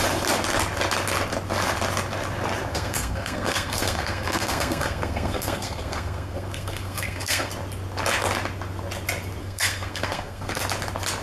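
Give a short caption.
Wrapping paper crinkling and rustling as it is folded and creased around a package.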